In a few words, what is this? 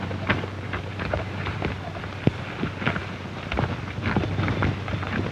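horse hooves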